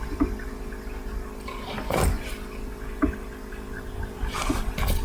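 Baby clothes and a fabric diaper-bag pouch being handled: a few short rustles and soft knocks over a faint steady hum.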